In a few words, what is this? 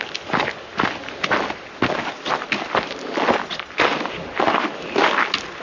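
footsteps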